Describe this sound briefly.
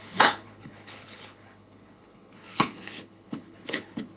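Kitchen knife chopping raw sweet potatoes into large chunks: irregular sharp knocks as the blade cuts through and strikes the cutting surface, sometimes several in quick succession.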